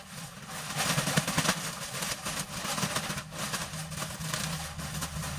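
Pine flake shavings pouring out of a bag onto the chicken coop floor: a steady dry rustle and crackle, with the bag crinkling as it is shaken out. A constant low hum runs underneath.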